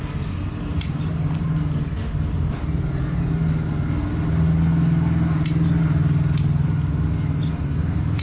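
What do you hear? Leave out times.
Hand shears snipping through leather: scattered sharp clicks of the blades closing at irregular intervals, over a loud, steady low rumble.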